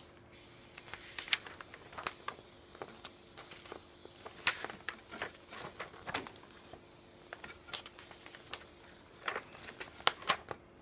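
Paper pages of a model-kit instruction booklet being flipped through by hand: faint, scattered paper flaps and rustles at irregular intervals.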